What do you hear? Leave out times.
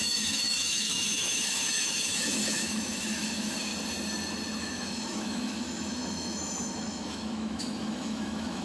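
Freight cars of a CSX train rolling past close by, a loud steady rumble of steel wheels on the rails.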